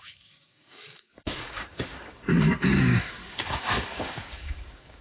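A person clearing their throat, two short rough bursts about two and a half seconds in, with a faint click and light handling noise around it.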